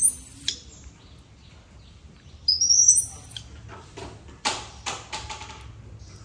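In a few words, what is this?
animal call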